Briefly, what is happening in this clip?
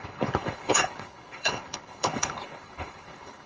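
Scattered small clicks and clinks of a shared meal eaten by hand from plates and bowls on a floor, about nine at irregular intervals.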